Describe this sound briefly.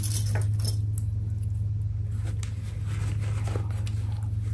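Fabric being handled and folded by hand.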